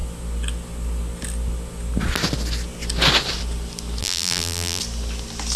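Clicks and scrapes of a plastic pocket Wi-Fi router being handled and its back cover worked open, with a sharp click about two seconds in and rustling around three and four seconds in. A low hum pulsing about twice a second sits underneath.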